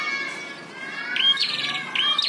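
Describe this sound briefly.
Prinias (prenjak) calling back and forth, a caged bird answering a wild one in a territorial call duel.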